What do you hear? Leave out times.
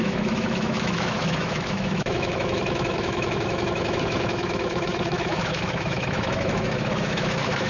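2004 Mercury 8 hp two-stroke outboard running steadily with its lower unit in a barrel of water.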